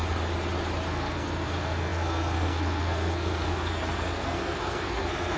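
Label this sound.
truck engine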